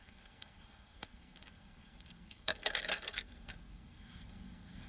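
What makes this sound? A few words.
paint tubes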